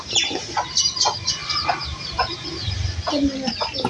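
Birds chirping and calling: many short, quick chirps, several falling in pitch, with a couple of lower calls near the end.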